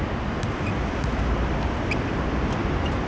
Huanhe S. Rd., Sanchong Dist., New Taipei City - Basketball
Basketball, Traffic Sound
Zoom H4n +Rode NT4
New Taipei City, Taiwan, 13 February 2012